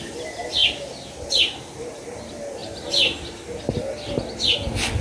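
A bird repeating a short, sharp descending chirp about once every second or so, with faint low cooing calls running beneath it. Clicking and rustling start near the end.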